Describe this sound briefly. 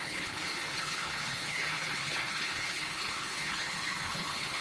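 Makita RC200DZ cordless robot vacuum cleaner running across a hard tile floor: a steady whir of its suction fan and drive motors with a high whine over it.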